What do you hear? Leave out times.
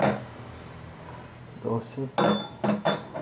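Metal T-handle socket wrenches clinking against each other as they are handled.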